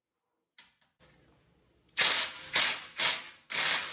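Cordless driver with a 10 mm socket run in four short bursts in quick succession, spinning out a bolt of the underbody cover.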